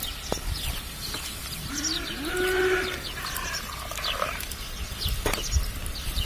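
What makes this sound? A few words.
birds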